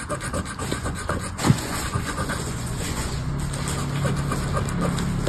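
A coin scratching the coating off a paper scratch-off lottery ticket in short, repeated, faint strokes.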